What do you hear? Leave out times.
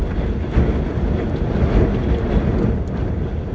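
Steady low rumbling wind noise buffeting the microphone, mixed with traffic noise.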